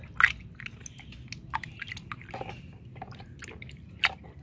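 A hand sloshing and rummaging in a tub of soapy water: irregular small splashes, drips and wet squelches, with two louder splashes, one about half a second in and one near the end.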